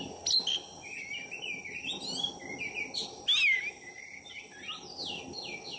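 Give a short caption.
Black-breasted oriental magpie-robin (kacer dada hitam) singing without a break: a fast, varied run of whistled phrases, chirps and trills.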